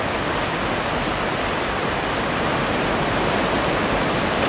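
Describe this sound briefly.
Sea surf washing over a rocky shore.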